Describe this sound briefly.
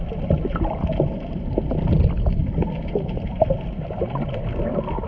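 Seawater heard through an action camera held under the surface.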